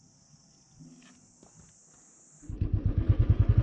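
A quiet stretch with only a faint steady high hiss, then, about three-quarters of the way through, a motorcycle engine comes in loud, running with a quick, even beat as the bike rides a dirt road.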